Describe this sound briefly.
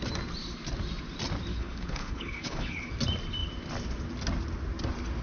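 Small birds chirping and calling, with steady footsteps on a wooden boardwalk.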